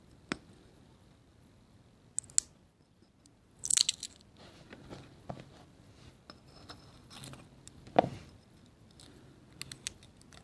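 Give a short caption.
Masking tape being peeled off a freshly painted terracotta pot and saucer: short, irregular crackling tears and scrapes, with light clicks of the pot being handled.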